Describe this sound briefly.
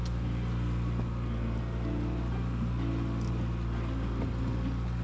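Boat engine running steadily at a constant speed, a low, even hum with a hiss of wind and water above it.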